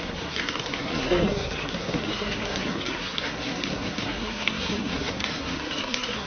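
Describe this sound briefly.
Heavy rain falling steadily.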